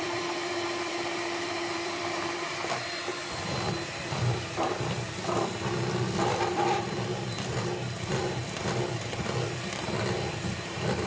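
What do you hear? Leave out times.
Electric stand mixer running steadily.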